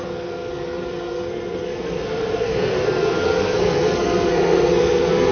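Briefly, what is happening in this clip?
A 4-axis CNC wood router's swing-head spindle running with a steady whine while its tilted cutter machines a stacked wood block.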